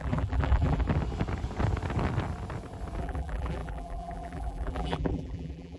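Wind buffeting the microphone of a pillion rider on a moving motorcycle, over the rumble of the engine and surrounding traffic. The buffeting eases near the end.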